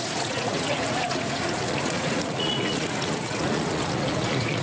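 Chapli kebab patties frying in a wide pan of hot oil, sizzling and crackling steadily.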